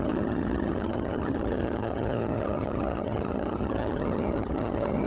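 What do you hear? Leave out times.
KTM motocross bike engine heard up close from the onboard camera, revving up and down repeatedly with its pitch rising and falling.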